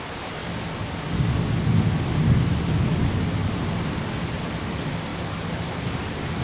Rende 2nd Rd., Bade Dist. - Thunderstorms
Thunderstorms, wind, rain, Zoom H2n MS+XY